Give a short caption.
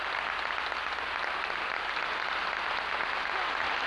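Audience applauding: a dense, even clapping that breaks out just as the choir's singing ends and keeps a steady level.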